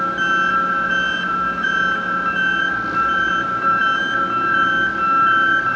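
Motion warning alarm of a Shuttlelift SL50II 50-ton mobile gantry crane sounding as it travels: a steady high two-note tone with a beep pulsing about twice a second.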